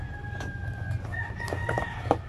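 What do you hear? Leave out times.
Paper and cardboard food packaging being handled and opened, with crinkles and sharp clicks.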